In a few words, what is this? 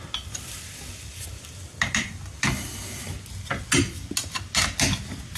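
brake caliper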